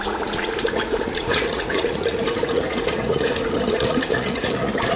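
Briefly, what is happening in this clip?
Cordless battery-powered transfer pump running steadily with a constant whine as it pushes engine oil through the nozzle into a funnel.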